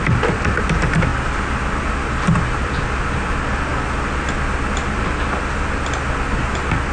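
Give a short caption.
Computer keyboard typing.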